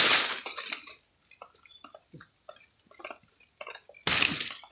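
Dry banana leaves and trash rustling and crackling loudly underfoot for about the first second, then faint scattered ticks and a few short high chirps. Another brief rustle comes near the end.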